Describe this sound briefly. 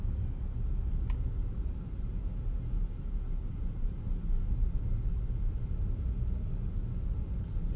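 Steady low rumble of a car on the move, heard from inside the cabin.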